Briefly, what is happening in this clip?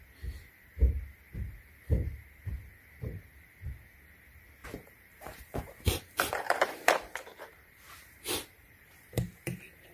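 Handling sounds.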